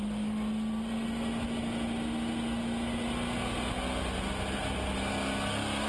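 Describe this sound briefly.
AMC Javelin AMX race car's engine, heard from inside the stripped cabin at racing speed, its pitch climbing under acceleration and dropping on lifts and shifts several times, over a steady rush of wind and road noise.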